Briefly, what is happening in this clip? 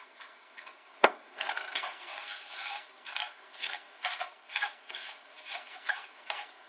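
Wooden spatula stirring dry panko breadcrumbs in a nonstick frying pan.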